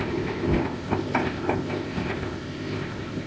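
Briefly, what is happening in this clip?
Front-loading washing machine running: a steady motor and drum hum, with a few light knocks.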